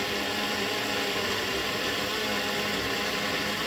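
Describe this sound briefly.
Countertop jug blender running loudly as it blends a runny batter of soaked red lentils, yogurt, eggs and olive oil.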